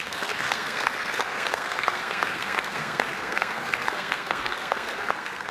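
Audience applauding: dense, steady clapping that fades out quickly near the end.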